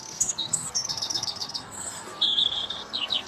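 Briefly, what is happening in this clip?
Small songbirds chirping and singing.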